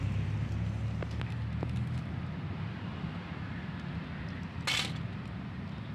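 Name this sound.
tape roll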